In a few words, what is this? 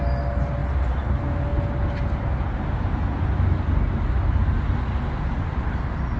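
bell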